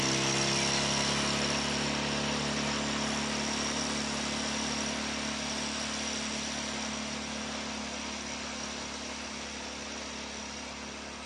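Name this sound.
outboard motor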